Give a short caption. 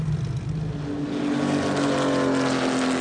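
Car engines running as an RWB Porsche 911 and other cars pull away, a steady low engine drone with some shifts in pitch.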